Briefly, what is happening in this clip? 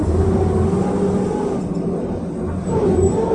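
PAZ-32054 bus heard from inside the cabin, its ZMZ-5234 V8 engine running on liquefied petroleum gas and pulling steadily.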